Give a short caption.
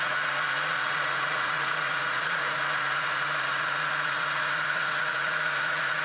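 Honda CBR125R's single-cylinder four-stroke engine running at a steady cruise.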